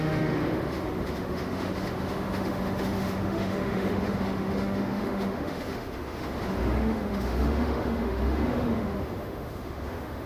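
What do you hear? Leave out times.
Gas torch flame hissing steadily while it heats an aluminium radiator for welding with a filler rod.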